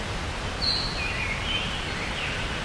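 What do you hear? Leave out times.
Early-morning forest birdsong: several birds calling.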